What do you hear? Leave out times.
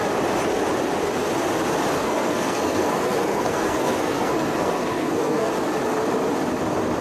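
Pilatus Railway electric cogwheel railcars running on the rack track, a steady mechanical drone of the rack gearing and wheels.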